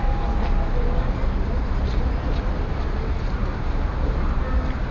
South Xizang Road, Shanghai - In front of the Convenience stores
In front of the Convenience stores, Traffic Sound, Various brake sounds, Binaural recording, Zoom H6+ Soundman OKM II
Shanghai, China